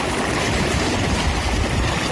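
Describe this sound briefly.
Water running steadily into a pond, a continuous stream-like rush.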